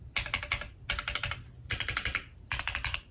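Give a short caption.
Typing on a Bakeneko60 60% mechanical keyboard: short runs of keystrokes broken by brief pauses, with a few fast flurries. The case is heard stock and with dampening mods (shelf liner, taped case) that are meant to cut its case ping while keeping the bounce.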